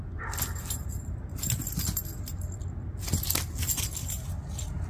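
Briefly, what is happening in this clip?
Metal tags on a dog's collar jingling in short clusters as the dog moves and runs about, over a steady low rumble.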